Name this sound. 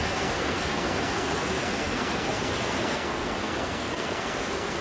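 waterfall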